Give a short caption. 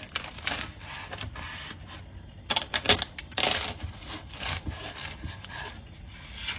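Kitchen knife cutting through crisp, flaky air-fried yufka pastry (gözleme) on a wooden cutting board.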